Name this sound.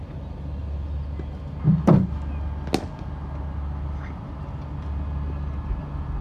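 bowling machine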